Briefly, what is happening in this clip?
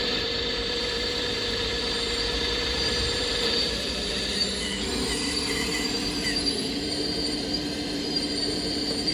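Electric motors and hydraulic pump of a radio-controlled model excavator or truck running with a steady whine. Higher tones rise and fall as the motors change speed.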